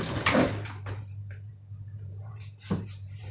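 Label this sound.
handling noise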